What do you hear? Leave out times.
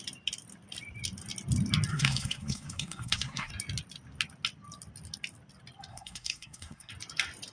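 Rain falling: raindrops pattering and dripping irregularly over a steady hiss.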